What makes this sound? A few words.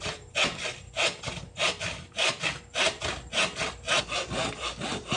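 handsaw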